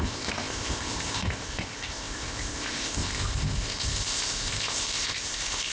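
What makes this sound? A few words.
pressure washer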